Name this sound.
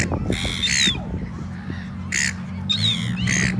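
bird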